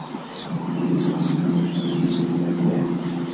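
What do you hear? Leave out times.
Small garden birds chirping, with many short high calls throughout.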